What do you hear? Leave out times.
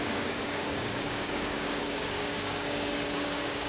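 Steady street traffic noise.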